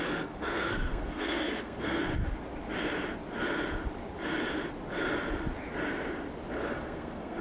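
Heavy panting of a person out of breath after climbing a long flight of stone stairs, about two breaths a second, slowly growing quieter.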